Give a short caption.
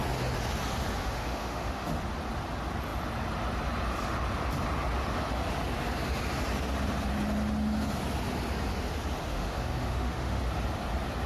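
Diesel engines of Scania fire engines running at the kerb, a steady low rumble with road traffic passing.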